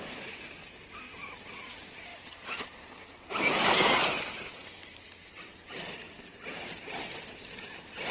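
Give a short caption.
8S Losi DBXL-E 1/5-scale electric buggy driving some way off: a low rushing of its drivetrain and tyres.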